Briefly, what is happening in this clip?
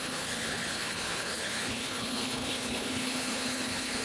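Hot-water carpet extractor (steam cleaner) running, its wand sucking air and water up through the carpet with a steady hum and hiss.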